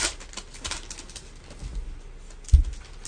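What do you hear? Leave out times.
Foil trading-card pack wrappers being torn open and crinkled by hand, in scattered rustling bursts, with a few dull knocks against the table.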